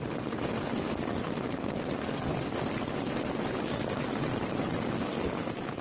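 Steady rain falling, a dense, even spatter of many small drop ticks, fading away near the end.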